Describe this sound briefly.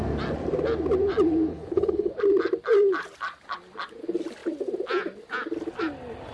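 Pigeons cooing over and over, many short calls overlapping.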